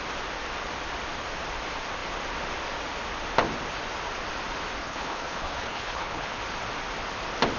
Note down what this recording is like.
A soundscape of my neighborhood during rain. Recorded from a balcony using ZOOM H5.